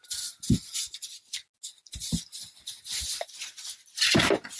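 Lurcher puppies scrabbling about on wood shavings and bedding: faint scattered rustles and scratches, a dull thump just under a second in, and a louder bump near the end.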